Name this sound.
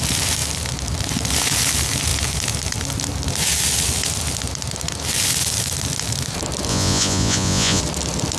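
campfire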